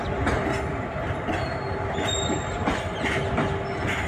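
Container freight train wagons rolling past, their wheels clacking over the rail joints about twice a second, with a steady rumble and a few brief, faint high-pitched wheel squeals.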